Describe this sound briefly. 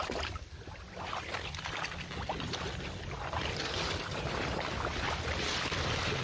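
Water splashing and sloshing irregularly as water hyacinth is pulled from the water, with short bursts of rustling.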